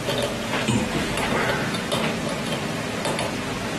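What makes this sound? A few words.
Allen key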